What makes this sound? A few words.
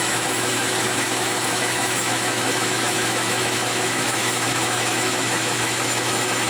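machine tool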